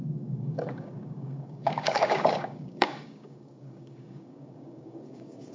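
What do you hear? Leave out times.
Wet paper towel dabbed and rubbed against a painting's surface of joint compound and acrylic on heavy watercolour paper, blotting wet paint.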